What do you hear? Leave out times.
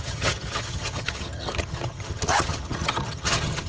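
Rustling and scraping as a fabric waist bag is handled and its zippered pockets opened, amid dry twigs and plastic litter.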